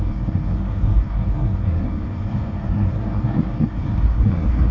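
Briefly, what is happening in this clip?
Union Pacific diesel freight locomotives approaching: a low engine drone that grows steadily louder.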